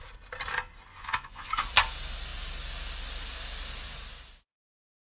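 A few light clicks and knocks as a rusty tin toy truck cab is handled, then, about two seconds in, a steady hiss of paint being sprayed that cuts off sharply near the end.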